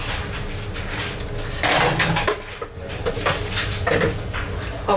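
Wooden spoon stirring a thick bread-and-milk batter in a large bowl, with several knocks of the spoon against the bowl, the loudest about two seconds in.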